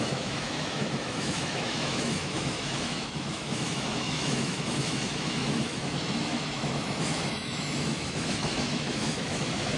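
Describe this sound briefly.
A JR Freight EF210 electric locomotive hauling a long container freight train passes through a station at speed.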